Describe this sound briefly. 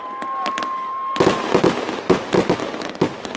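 Aerial fireworks going off in fast runs of sharp bangs and cracks.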